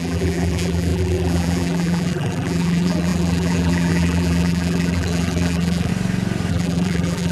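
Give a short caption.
Songbirds singing in two spells of rapid high chirps over a low outdoor rumble.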